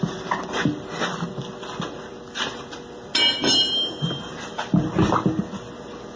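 A rubber tire being worked by hand on a steel trailer wheel clamped in a tire-changing machine: scattered rubbing and light knocks, with one sharp metallic clink about three seconds in.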